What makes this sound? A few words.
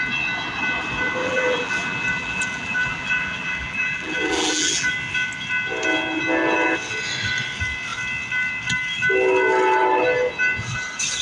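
train horn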